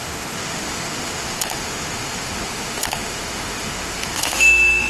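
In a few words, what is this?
wood chopping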